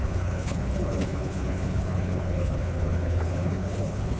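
Snowcat's diesel engine running steadily while the tracked machine drives on, heard from inside the cab.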